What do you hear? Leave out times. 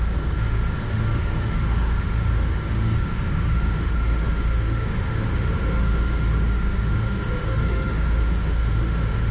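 Cabin noise of a Boeing 777-200ER with Rolls-Royce Trent 892 engines while taxiing: a steady low rumble heard through the fuselage, with a thin steady whine running on top.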